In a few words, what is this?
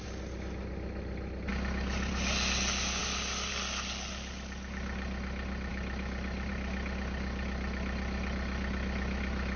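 angle grinder chainsaw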